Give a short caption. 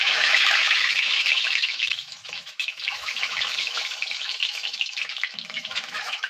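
Peeled boiled eggs frying in hot oil in a steel kadhai.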